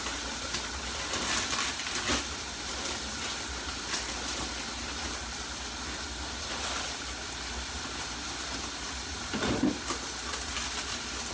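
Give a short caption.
Pork chops sizzling steadily in a skillet on the stove.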